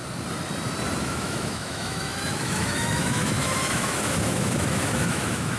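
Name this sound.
electric motorcycle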